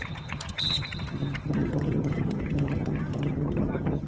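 Referee's pea whistle blown just after a goal: the end of one blast right at the start, then a second steady blast of nearly a second. A man shouts "yeah" at the start, and from about halfway a low rumbling noise takes over.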